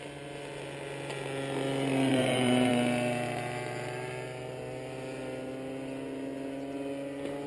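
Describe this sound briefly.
Internal-combustion engine of a radio-controlled Ultimate aerobatic biplane in flight, its pitch rising and falling with throttle and manoeuvres.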